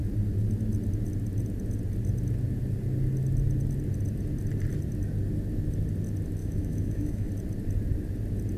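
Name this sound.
background hum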